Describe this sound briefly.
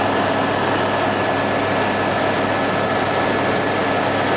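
Helicopter in steady cruise heard from inside the cabin: a constant engine and rotor drone with a thin, steady whine over it.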